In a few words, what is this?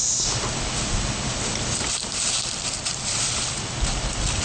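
cicada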